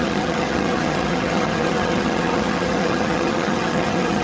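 Steady hum of a fan or small motor, holding one constant tone over an even hiss.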